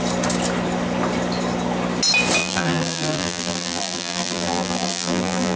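Ceramic cichlid stones knocking together once with a short clinking ring, followed by bubble wrap crinkling as a stone is unwrapped.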